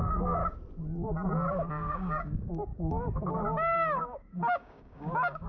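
A flock of Canada geese honking, many calls overlapping, with one loud rising-then-falling honk about four seconds in.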